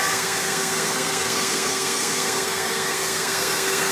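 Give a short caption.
Hoover Elite-based direct-air upright vacuum running in tool mode through its hose and crevice tool: a steady motor whine over rushing air.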